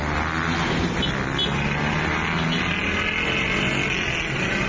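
Road traffic: a steady low engine rumble of vehicles running.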